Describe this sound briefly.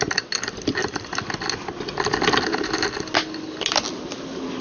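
Light metallic clicking and clinking from a 10 mm wrench working the water pump drive studs loose from a scooter flywheel.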